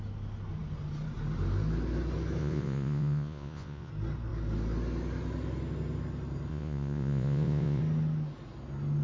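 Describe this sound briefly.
Peterbilt 379's Caterpillar 3406E diesel heard from inside the cab, idling steadily.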